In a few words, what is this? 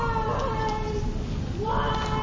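human voice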